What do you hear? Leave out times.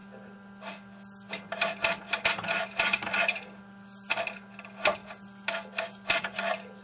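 Steady electrical hum from a sewer inspection camera rig.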